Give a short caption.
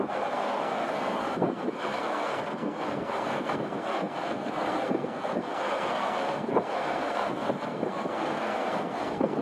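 Steady rush of wind buffeting the microphone and wheels running on the rails, heard from the open-sided viewing carriage of a moving passenger train, with sharp clacks every so often.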